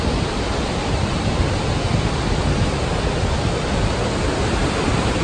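Steady, loud rushing roar of the river and rapids in the gorge below the bridge.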